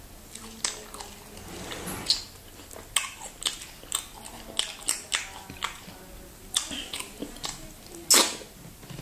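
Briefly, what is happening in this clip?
Close-up eating sounds of a person eating fufu and okra soup by hand: chewing.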